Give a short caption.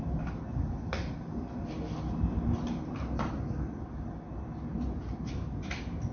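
The small cardboard box of an Apple charger being unsealed and opened by hand, and the charger's plastic wrap peeled off: scattered tearing, clicking and rustling of card and plastic.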